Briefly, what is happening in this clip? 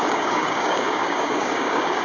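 Shallow rocky mountain creek running over stones in riffles.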